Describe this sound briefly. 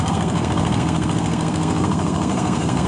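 Yanmar single-cylinder diesel engine of a G1000 hand tractor running steadily with a rapid, even knock while it pulls a plough through wet paddy mud.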